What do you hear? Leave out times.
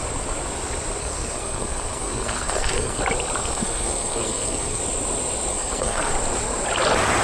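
Shallow creek water running over rocks, with a few small splashes and knocks.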